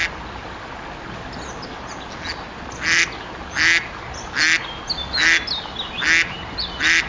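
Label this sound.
duck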